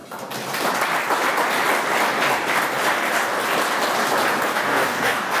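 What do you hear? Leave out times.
Audience applauding.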